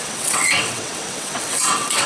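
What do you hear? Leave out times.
Hand pop-rivet gun being squeezed to set a rivet through a bracket on a steel tube: a handful of scattered sharp clicks.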